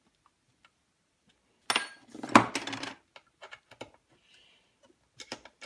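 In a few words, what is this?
hand tools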